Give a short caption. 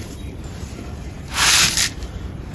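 Granular bonsai substrate, a 70-30 kanuma and kiryu mix, scooped and poured into a plastic basket colander.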